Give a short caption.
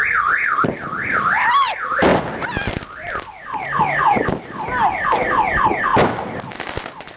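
Whistling ground firework spewing sparks.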